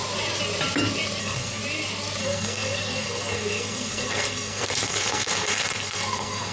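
Chicken pieces frying in a pot, a steady sizzle. There is a sharp knock about half a second in and a louder flurry of crackling clicks around four and a half seconds in.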